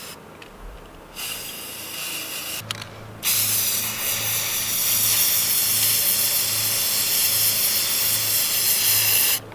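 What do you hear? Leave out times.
Aerosol spray paint cans hissing in repeated bursts of varying length onto water in a dipping tub, laying down the paint film for aqua (hydro) dipping.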